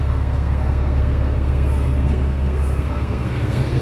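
Steady low rumble of downtown street traffic, with no sudden events standing out.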